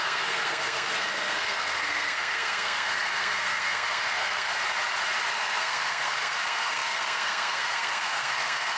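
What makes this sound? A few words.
motorcycle engine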